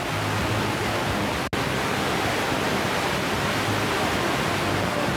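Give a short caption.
FM radio static, a loud steady hiss from a phone's FM tuner tuned between stations, cut by four brief silent gaps as the tuner steps to the next frequency.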